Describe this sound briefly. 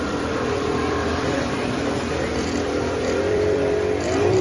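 Boat engine running steadily, heard from on board.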